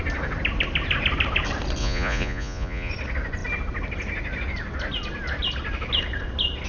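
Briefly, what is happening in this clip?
Several wild songbirds chirping and singing at once, short calls overlapping one another.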